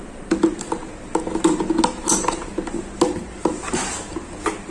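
An AA battery being fitted into the plastic battery holder of a wall clock's quartz movement: a run of irregular small plastic clicks and taps under the fingers.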